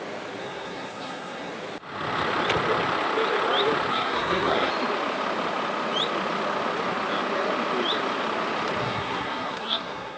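Steady outdoor roadside background noise, with the hum of vehicles, stepping up louder about one and a half seconds in, with short high chirps every couple of seconds; it fades out at the end.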